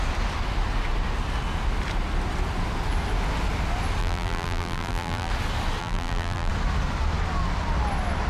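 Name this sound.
siren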